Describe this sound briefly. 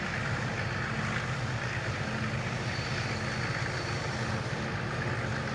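Diesel locomotives of a grain train, an EMD-powered lead unit and an ALCO 48 class, working up a grade: a steady, deep engine drone that grows slowly louder as the train approaches.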